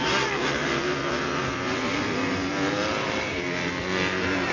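Motocross dirt bike engines revving on the track, the pitch rising and falling as the riders work the throttle.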